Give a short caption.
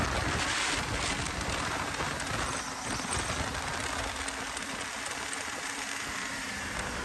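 Wind rushing over the microphone of a moving snowmobile, with the sled's engine running underneath.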